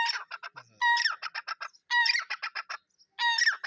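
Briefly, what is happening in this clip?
Grey francolin (teetar) calling.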